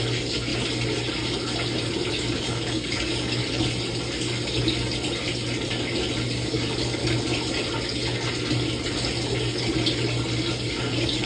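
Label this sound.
washing machine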